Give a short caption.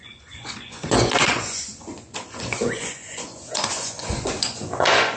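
Handling noises from taking apart a small air compressor's metal pump head: screws and metal parts clinking and scraping, with a few sharp clicks and knocks along the way.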